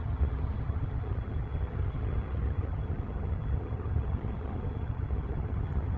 Train arriving at Khotkovo station around 18.30 10 Oct 2021